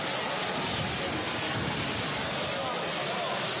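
Loud, steady din of a robot-combat arena: crowd chatter blended with the whir of the combat robots' electric drive motors as they manoeuvre.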